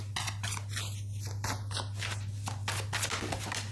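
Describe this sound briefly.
Tarot cards being shuffled and handled: a dense run of quick soft clicks and rustles over a steady low hum.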